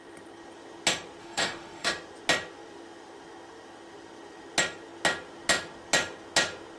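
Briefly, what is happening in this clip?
Hand hammer striking a glowing wrought iron hammer blank on a steel anvil.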